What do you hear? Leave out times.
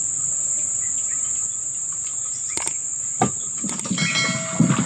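Steady high-pitched drone of insects.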